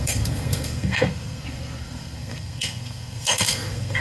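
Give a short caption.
A few small, sharp clicks: flush cutters snipping an electrolytic capacitor's wire lead, with lighter clicks as the part and board are handled.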